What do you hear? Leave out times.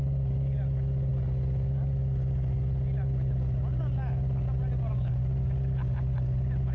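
Motorcycle engine idling steadily, with people's voices talking faintly over it.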